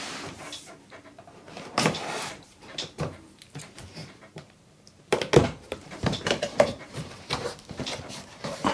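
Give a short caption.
A large cardboard box being opened and handled by hand: cardboard and packing tape scraping and rustling.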